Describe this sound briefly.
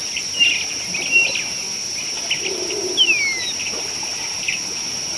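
Wild birds chirping and calling over a steady high-pitched hiss.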